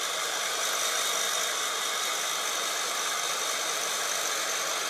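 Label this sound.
vacuum cleaner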